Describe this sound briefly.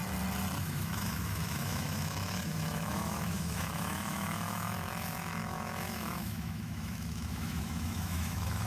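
Several full-size pickup trucks' engines revving hard and rising and falling in pitch as they drive around a demolition derby.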